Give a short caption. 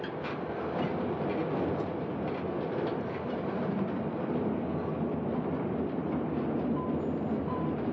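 Tram running on its rails: a steady rumble of wheels and running gear.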